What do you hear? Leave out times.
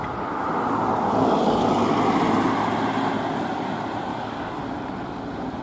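Road traffic with fire engines driving past.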